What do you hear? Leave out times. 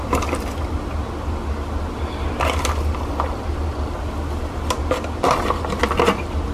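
Light clatters and crinkles of a disposable aluminium foil tray being handled while shredded lettuce is spread and pressed onto a sandwich, coming in several short clusters over a steady low hum.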